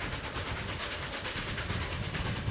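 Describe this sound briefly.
Steam-hauled passenger train running at speed, heard from an open car: a steady rumble and clatter of wheels on the rails mixed with wind noise.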